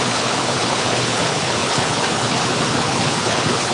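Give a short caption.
Steady hiss of rain and wet street ambience with a low steady hum running under it, shifting abruptly in level a few times.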